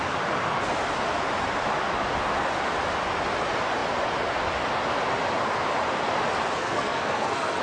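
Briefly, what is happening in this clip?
Steady roar of freeway traffic, an even rushing noise that holds constant with no distinct passes or pauses.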